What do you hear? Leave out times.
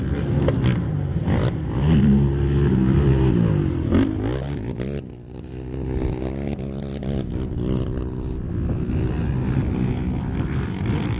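Racing quad (ATV) engines revving hard and dropping off again and again, the pitch sweeping up and down as the riders accelerate and let off over jumps and corners.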